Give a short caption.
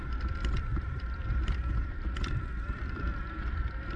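Bicycle riding along a sandy dirt track: wind rumbling on the microphone.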